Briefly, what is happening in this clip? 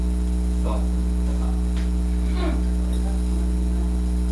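Steady low electrical mains hum.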